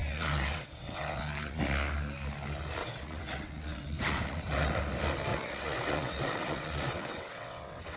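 Electric Align T-Rex 700X RC helicopter flying 3D aerobatics, its main rotor spinning at about 2250 rpm headspeed: a steady low blade hum with repeated surging whooshes as the blades load up in flips, and a falling-then-rising pitch as it swoops past near the end.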